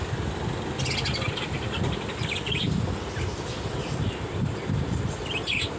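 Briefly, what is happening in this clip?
Caged budgerigars chirping and chattering in short bursts, over a steady low rumble.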